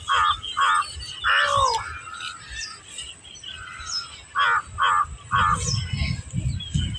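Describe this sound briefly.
Crows cawing repeatedly.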